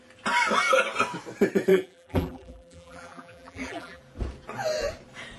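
A man coughing in several separate fits while trying to swallow a mouthful of table salt.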